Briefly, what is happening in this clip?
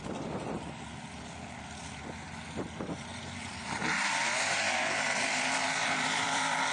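Mud-bog truck engines run at high revs through a mud pit in two long loud runs, the pitch rising and falling as the throttle works. Quieter engine running comes before and between them.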